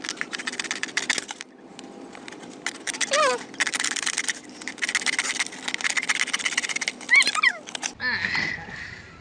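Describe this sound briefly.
Corded 500 W electric impact drill boring small holes through a thin plastic bottle in many short bursts. The motor's pitch rises as each burst is triggered and falls away between holes.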